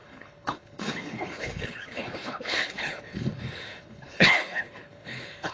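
Men's voices making short shouts and wordless vocal noises, with a sharp click about half a second in and the loudest outburst about four seconds in.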